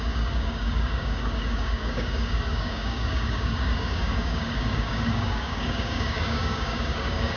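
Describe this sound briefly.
The Flying Scotsman, a 1923 LNER A3 steam locomotive, backing slowly into the platform with its carriages: a steady low rumble of the train moving at walking pace, with no clear exhaust beat.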